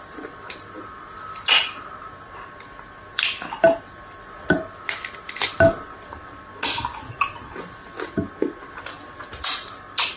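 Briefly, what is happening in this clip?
Close-miked eating sounds: wet smacking, sucking and chewing as meat dipped in slimy okra stew is eaten off the bone by hand.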